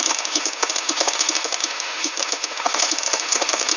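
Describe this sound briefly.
Typing on a computer keyboard: a quick, irregular run of keystroke clicks as a sentence is typed out.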